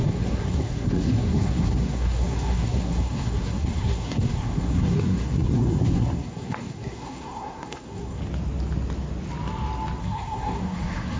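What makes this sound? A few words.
footsteps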